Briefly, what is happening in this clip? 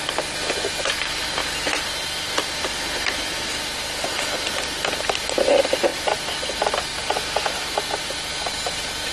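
Computer mouse clicked by bare toes.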